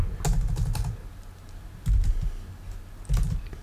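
Computer keyboard typing: keystrokes come in three short bursts, the first about a second long at the start, then brief ones around the middle and near the end.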